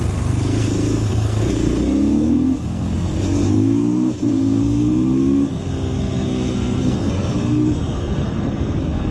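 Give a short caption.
Supermoto motorcycle engine under way, accelerating hard several times with its note rising in pitch and dropping briefly between pulls, over a steady rush of wind noise.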